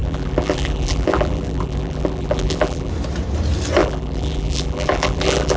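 Nylon webbing strap being pulled through a plastic pack frame and its buckle: soft rustling with scattered light clicks and knocks of the buckle and frame, about eight in all.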